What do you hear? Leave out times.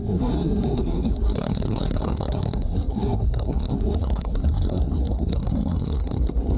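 Steady wind rush buffeting a bicycle-mounted camera's microphone while riding at race speed in a pack, with a thin steady high whine over it.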